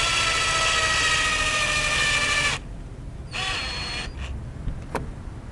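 Cordless drill spinning an iGrip ST25R stud into a rubber snowmobile track, running with a steady whine for under three seconds and then stopping abruptly. A brief second burst of the drill follows, then a couple of light clicks near the end.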